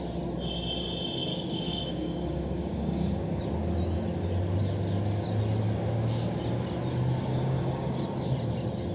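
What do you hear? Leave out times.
Birds calling and chirping in bursts over a low rumble from a WAP7 electric locomotive and its train approaching in the distance.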